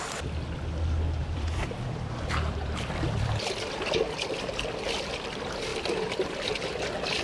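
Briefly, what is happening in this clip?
Shallow river running over stones, a steady rush of water.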